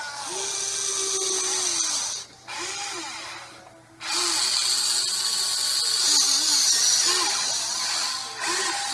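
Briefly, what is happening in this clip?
Small electric motors and gearboxes of a Huina 580 RC excavator whining as it digs, the pitch rising and falling in short runs as the boom, arm and bucket move.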